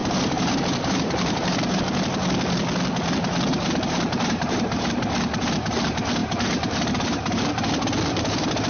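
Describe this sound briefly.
Rolls-Royce Griffon Mk58 60° V12 aero engine running on a test stand, its exhaust coming straight out of open exhaust ports: a loud, steady, fast firing beat with a hissing top end.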